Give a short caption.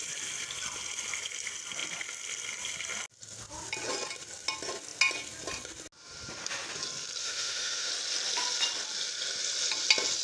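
Cumin seeds and curry leaves crackling and spluttering in hot oil in an aluminium pot.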